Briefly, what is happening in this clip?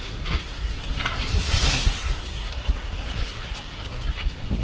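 Wind buffeting the microphone on a sailboat under way, with water rushing and splashing along the hull.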